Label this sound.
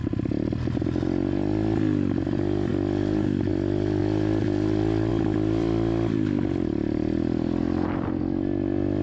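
motorcycle engine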